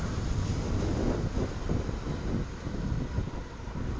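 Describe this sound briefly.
Several BNSF diesel-electric freight locomotives passing close by, their engines running under load with the rumble of wheels on rail.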